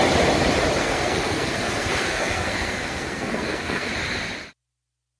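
Sea waves washing and breaking on a sand and shingle beach, with some wind on the microphone. The sound cuts off abruptly about four and a half seconds in.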